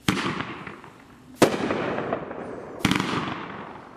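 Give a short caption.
Aerial shells from a 500g consumer fireworks cake (MadOx Velociraptor) bursting in the sky.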